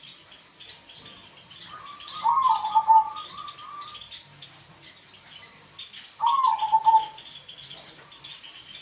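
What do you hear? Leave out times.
Zebra dove (perkutut) with a deep voice cooing.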